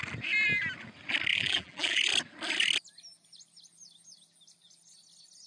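African penguins braying: several loud, harsh calls in quick succession over about three seconds, one with a rising squeal. It then cuts abruptly to faint, high, quick chirping.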